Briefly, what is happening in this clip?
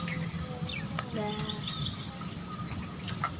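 Steady high-pitched drone of insects chirring.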